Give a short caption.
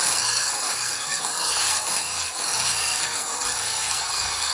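Corded Ryobi electric drill running under load as a 3/8-inch bit bores out a pilot hole in a steel bracket.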